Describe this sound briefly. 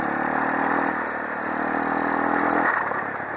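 Shineray 250 ATV engine revving up and down in repeated throttle surges as the quad is ridden.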